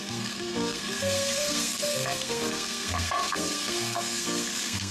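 Butter sizzling in a frying pan as celery leaf paste is stirred through it with metal tongs, with a few light clicks of the tongs against the pan.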